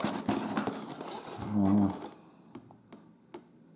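Cardboard box being handled and turned over on a paper-covered table: rustling with light taps and clicks, thinning to a few faint clicks in the second half.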